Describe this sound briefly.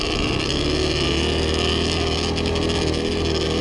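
Yamaha Grizzly 700 ATV's single-cylinder four-stroke engine running steadily while riding, its pitch rising and falling with the throttle, under a constant hiss.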